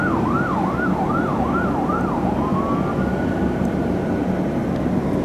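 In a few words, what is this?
siren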